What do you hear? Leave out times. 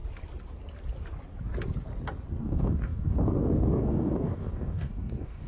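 Wind buffeting the microphone over water washing along the hull of a small sailboat under way.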